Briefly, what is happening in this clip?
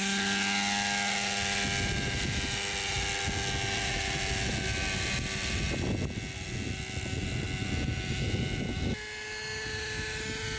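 Nitro-engine RC helicopter running with a steady high-pitched whine from its engine and rotor.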